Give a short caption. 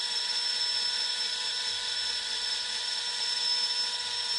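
Steady high whine of a small electric motor.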